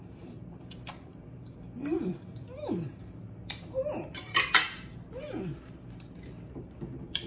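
A woman chewing and humming short falling 'mmm' sounds of approval as she eats, four or five times. Near the middle, a few sharp clinks of a metal fork against a plate.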